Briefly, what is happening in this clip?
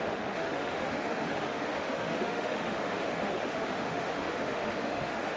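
Fast-flowing muddy water churning through rapids, a steady, unbroken rushing noise.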